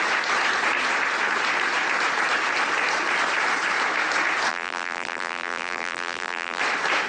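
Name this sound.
audience applause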